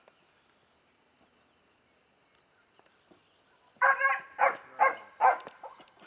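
A black German shepherd puppy barking in excitement at a tug the helper drags and swings in front of her, a run of five or six short barks about two a second, starting about three and a half seconds in.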